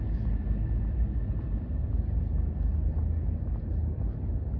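Steady low rumble of street traffic, with a faint high whine that fades out about halfway.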